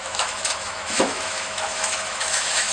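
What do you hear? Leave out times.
Cling film crinkling and a silicone dome mould being flexed and peeled as mousse domes are released onto a plastic tray.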